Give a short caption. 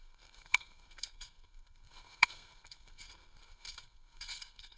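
Long-handled crimping tool squeezing a splice sleeve that joins two barbed-wire ends, worked across the sleeve one bite at a time.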